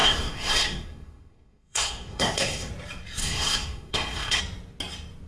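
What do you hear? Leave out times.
Metal kitchen utensil scraping and clinking against a bowl in a series of short strokes.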